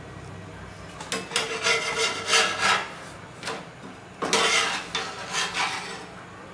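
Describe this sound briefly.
Metal spatula scraping and rubbing on a flat tawa griddle in two spells of short strokes, as a paratha is slid and turned on it.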